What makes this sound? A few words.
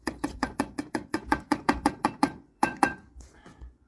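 pot and utensil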